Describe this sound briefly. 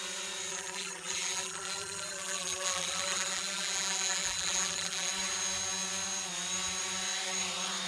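DJI Mavic Pro quadcopter's motors and propellers whirring in a steady high buzz as it comes in to land.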